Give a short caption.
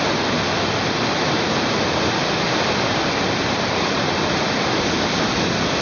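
An underground cave stream pouring down a rocky cascade in a swallet passage, a loud steady rush of water with no let-up.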